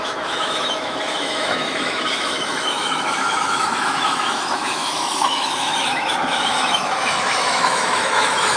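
Hornby OO gauge Class 08 diesel shunter model running on track with its DCC sound decoder playing the 08's engine sound through a bass-enhanced speaker, mixed with the whir and rattle of the model's motor, gears and wheels on the rails. It grows steadily louder as the model approaches.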